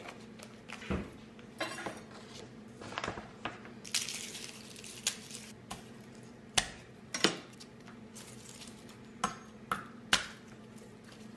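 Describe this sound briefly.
Garlic cloves being broken off the bulb and peeled by hand on a plastic cutting board: scattered taps and clicks of cloves and fingers on the board.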